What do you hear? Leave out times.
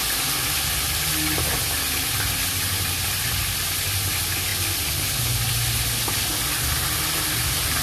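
Seasoned fillets frying in hot oil in a frying pan.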